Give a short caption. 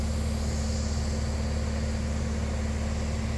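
Piper light aircraft's engine and propeller droning steadily in flight, heard from inside the cockpit as an unchanging low drone.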